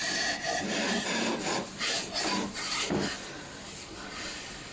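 Wooden panels of a children's play kitchen scraping and rubbing as a toddler climbs in it: several scrapes over the first three seconds and one sharp knock about three seconds in.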